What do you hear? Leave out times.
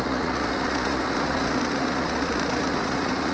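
Boat motor running steadily with a constant hum, over a haze of water and wind noise.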